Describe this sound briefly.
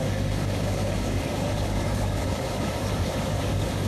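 Steady low hum with constant bubbling from a row of air-driven aquarium sponge filters, air streaming up their lift tubes and breaking at the water surface.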